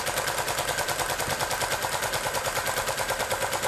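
3D-printed compressed-air piston engine running with its propeller, its exhaust puffing in a fast, very even beat of roughly ten a second. It is running on very low air pressure, too low to register on the gauge.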